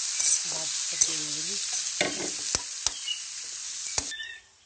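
Sliced onions sizzling as they fry in oil in a karahi, stirred with a metal spatula that clicks against the pan a few times. The sizzle cuts off abruptly near the end.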